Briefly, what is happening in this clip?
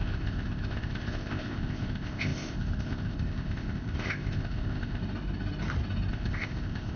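Hands kneading sticky dough on a tabletop.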